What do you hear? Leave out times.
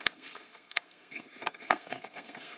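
Small, irregular metal clicks and scrapes, about a dozen, as a tension wrench is worked into the bottom of a pin-tumbler cylinder lock's keyway.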